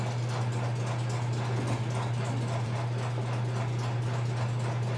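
Steady low hum of machinery running in a bakery kitchen, unchanging throughout.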